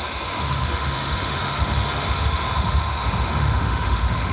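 Engine sound of a radio-controlled model Scania V8 truck, running steadily with a low, even note as the truck drives slowly.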